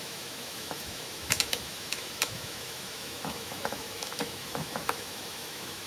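Irregular small clicks and ticks of a screwdriver turning a small screw on a Dragon spinning reel's rotor, the tip and the reel's metal and plastic parts tapping, with a cluster of clicks about one and a half seconds in and a run of lighter ones later.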